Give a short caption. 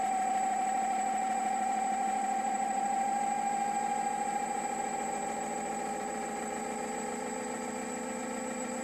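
3D-printed generator test rig running: a motor spins the rotor inside its solid PLA housing, giving a steady whine that slowly rises in pitch as the speed and output voltage build, over a constant high whistle.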